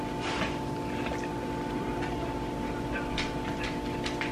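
Makeup blending sponge dabbing foundation onto a face: soft, irregular taps over a steady low electrical hum.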